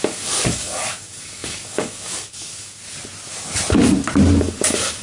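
A few scattered light clicks, then a cluster of heavy thumps about three and a half seconds in and one more shortly after: someone moving and crouching down close to the microphone.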